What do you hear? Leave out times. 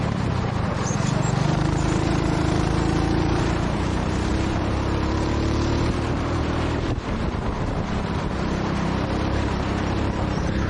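Go-kart engine running hard, its pitch climbing and falling again and again as the kart speeds up and slows.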